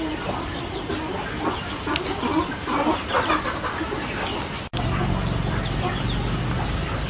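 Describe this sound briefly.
Chickens clucking, with metal tongs clicking against a stainless steel bowl while cooked fish is picked apart.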